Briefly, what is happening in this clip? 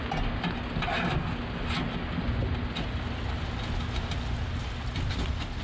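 A steady low hum.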